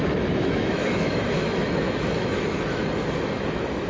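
Freight cars (tank cars and a boxcar) rolling past on the rails: a steady rumble and rattle of steel wheels on track, easing off slightly near the end as the train moves away.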